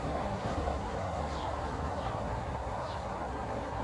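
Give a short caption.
Steady rumble of distant traffic, with a small bird giving about six short, high, falling chirps.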